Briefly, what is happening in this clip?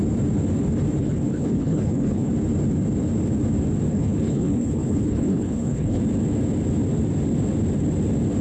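Airbus A319 cabin noise from a window seat while the airliner climbs: steady jet engine and airflow noise, deepest and strongest at the low end, with a thin high whine that never changes.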